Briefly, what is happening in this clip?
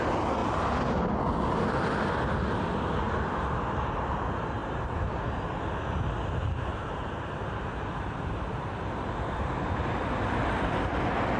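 Road traffic on a busy country road: vehicles going past.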